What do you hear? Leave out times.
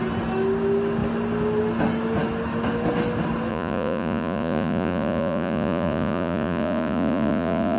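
Inside a Nose Electric Railway 1700-series electric train: a steady hum of onboard equipment.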